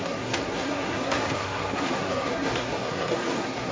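Frozen chicken nuggets clattering as they tumble off a wire-mesh conveyor onto a plastic modular belt, scattered hard clicks over the steady running of the conveyor machinery.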